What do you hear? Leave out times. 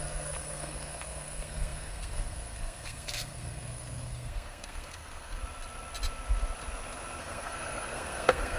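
Electric motor of a converted Krot walk-behind cultivator, run through a frequency converter, pulling a plough through soil on heavy cast-iron lug wheels.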